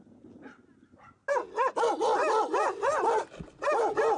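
A pack of shelter dogs barking together in rapid, overlapping barks that start suddenly about one and a half seconds in.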